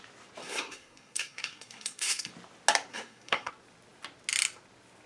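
Hand tools and small fasteners clinking and scraping against the aluminium VANOS unit as its screws are fastened: an irregular run of about a dozen sharp metallic clicks and short scrapes, loudest about two and a half seconds in.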